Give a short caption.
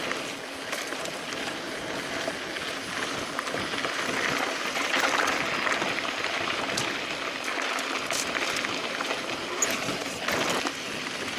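Mountain bike riding over a dirt and gravel trail.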